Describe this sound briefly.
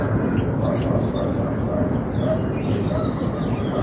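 Zebra doves (perkutut) cooing in short, repeated phrases, over a steady high drone.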